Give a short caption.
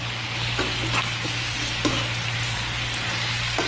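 Chicken, potatoes and carrots sizzling in a frying pan while being stirred with a spoon.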